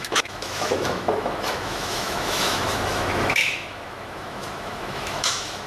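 Cordless drill driving screws into a wall-mounted cabinet: a burst of rapid clicking, then the motor runs steadily and stops about three and a half seconds in.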